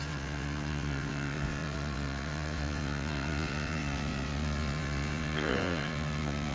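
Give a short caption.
Small engine running steadily, a constant even hum.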